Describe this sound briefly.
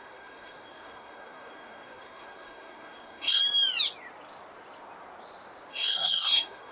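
Great kiskadee calling.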